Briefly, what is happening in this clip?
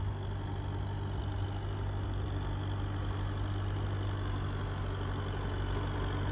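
Kubota M6040SU tractor's four-cylinder diesel engine running steadily under load as it pulls a disc plough through a flooded rice paddy.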